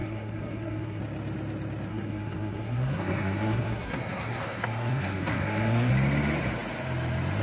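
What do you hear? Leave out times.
UAZ-452 van's engine running steadily.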